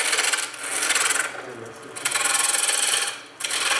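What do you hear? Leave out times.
Skew chisel roughing down a banksia pod spinning on a wood lathe.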